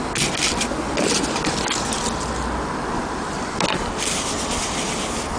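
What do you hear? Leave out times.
Handling noise around an antique hand-crank sewing machine: scattered clicks and taps with cloth rustling.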